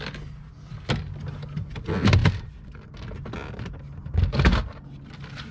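Plastic lower dash trim panel of a Ford Transit being pulled loose by hand, its clips popping and the panel clattering, with a click about half a second in and two louder bursts around two and a half and near four and a half seconds in.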